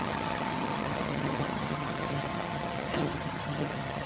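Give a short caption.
Truck engine running steadily to power a truck-mounted knuckle-boom crane, with a steady whine over the engine hum.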